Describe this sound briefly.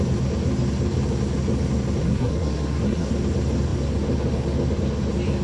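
Caterpillar C13 ACERT diesel engine of a 2009 NABI 416.15 (40-SFW) transit bus, heard from inside the bus, running at a steady, unchanging pitch: an even low drone.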